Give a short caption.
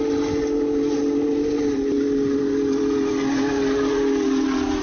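Steam locomotive's chime whistle blown in one long blast, several tones sounding together as a chord, dropping slightly in pitch as the engine comes level with the listener and passes.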